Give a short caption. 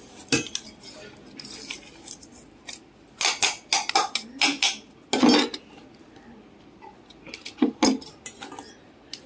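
Stainless steel spoon scraping and clinking in a steel mixer-grinder jar, and the jar knocking against a steel bowl as the jar is emptied: irregular metal clatters with quiet gaps.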